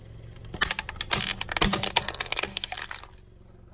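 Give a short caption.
A car tyre crushing small brittle objects.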